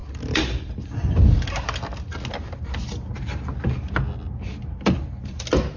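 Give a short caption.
Irregular metal clicks and clinks of a socket wrench working the 10 mm nut on a car alternator's power cable terminal, with a few sharper knocks.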